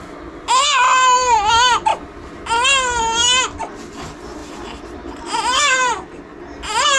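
Newborn baby, about six days old, crying in repeated cries of about a second each with short breaths between, each rising and falling in pitch. The parent wonders whether the crying means the baby is hungry for a feed.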